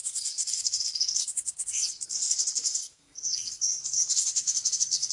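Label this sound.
bird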